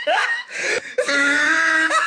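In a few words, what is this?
laughter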